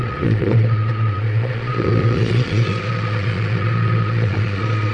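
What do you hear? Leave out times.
Cat 615 paddle-wheel scraper's diesel engine running steadily.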